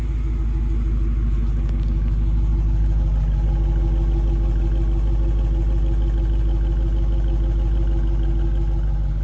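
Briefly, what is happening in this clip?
2022 Dodge Challenger R/T's 5.7-litre HEMI V8 idling steadily through Dynomax Race Bullet mufflers with the resonators deleted and quad tips.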